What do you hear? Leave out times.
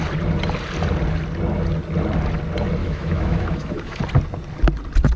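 Pedal-drive fishing kayak under way on open water: a steady low rumble of the hull and drive through the water, with wind on the microphone.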